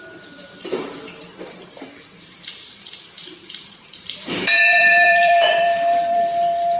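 A metal temple bell is struck once about two-thirds of the way in and rings on with several clear tones, fading slowly with a slight waver. Before the strike there are only faint small clinks and rustling.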